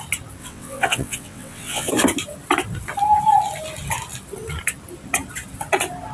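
Mostly quiet, with faint scattered ticks and scuffs and a short, faint squeak from a baby monkey about three seconds in.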